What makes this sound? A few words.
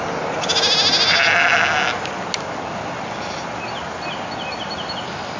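sheep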